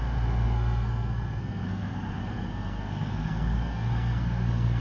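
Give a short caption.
CrossCountry Voyager diesel multiple unit's underfloor diesel engines running with a steady low hum, growing louder as the train comes in alongside the platform.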